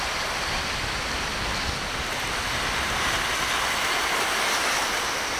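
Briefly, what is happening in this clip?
Rough surf and breaking waves churning steadily, with wind buffeting the microphone.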